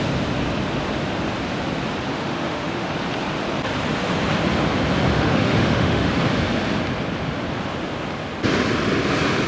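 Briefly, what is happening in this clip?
Sea surf washing against rocks, with wind buffeting the microphone.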